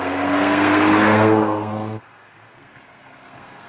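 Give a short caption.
Mercedes-AMG CLA 45 Shooting Brake's turbocharged 2.0-litre four-cylinder engine accelerating as the car drives past.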